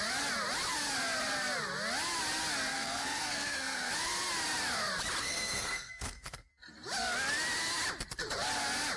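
GEPRC CineLog 35 FPV cinewhoop's brushless motors and ducted propellers whining, the pitch rising and falling constantly with the throttle. The motors cut out for about a second about five and a half seconds in, and drop out briefly again near the end, before spinning back up.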